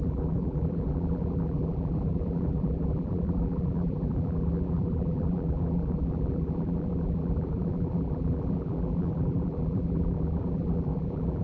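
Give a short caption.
Steady cabin noise inside an Airbus A321-200 airliner in flight: an even, unchanging rush of airflow and engines, heaviest in the low end.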